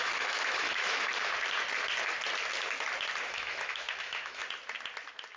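Audience applauding, a dense patter of many hands clapping that fades away steadily toward the end.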